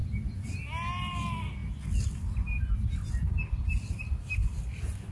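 A sheep bleats once, a single call about a second long that rises and falls in pitch, about a second in. A few short, high bird chirps follow.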